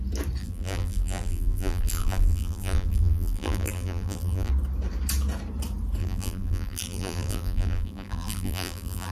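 A person chewing food close to the microphone, with irregular sharp clicks and smacks, and fingers mixing rice on a ceramic plate. A steady low hum runs underneath.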